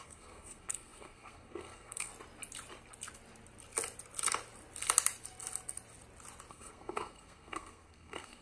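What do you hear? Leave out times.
Close-up eating sounds of a person eating rice and boiled chicken by hand: chewing and wet mouth smacks, with scattered sharp clicks.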